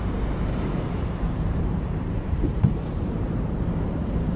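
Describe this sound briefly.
Fishing boat under way: wind buffeting the microphone over rushing water, with a steady low motor hum underneath.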